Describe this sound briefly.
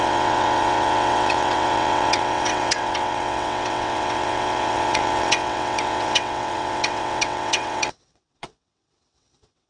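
Metal clicks and clinks of a hand wrench working the Jeep's front suspension bolts.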